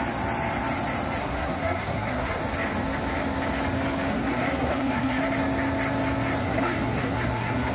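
Wirtgen W 100 H cold milling machine at work: its diesel engine runs steadily under load while the milling drum grinds off the asphalt road surface.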